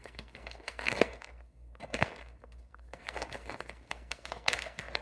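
Crinkling of a coffee-bean bag as it is handled and opened: a run of irregular rustles and crackles, loudest about a second in and again near the end.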